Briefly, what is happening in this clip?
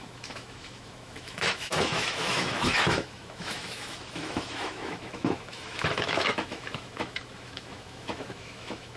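A cardboard shipping box being opened and unpacked by hand: irregular rustling and scraping of cardboard flaps and packing, with sharp knocks and clicks.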